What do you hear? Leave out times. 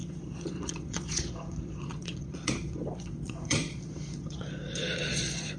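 Metal spoon and chopsticks clicking against a bowl of noodle soup while eating.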